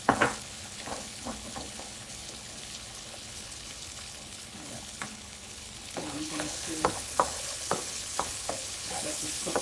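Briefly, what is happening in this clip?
Chopped bell peppers and garlic cloves sizzling in melted butter in a frying pan.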